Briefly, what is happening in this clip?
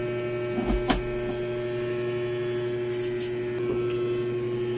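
Steady electrical mains hum with a few light clicks.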